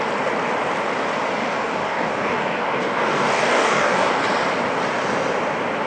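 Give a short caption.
Small sea waves washing up the beach and drawing back in a continuous rush of surf.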